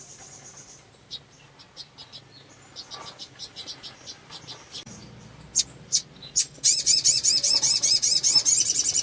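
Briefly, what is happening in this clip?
Caged female sunbird (sogon) calling.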